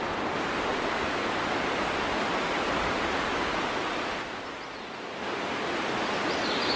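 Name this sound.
outdoor ambience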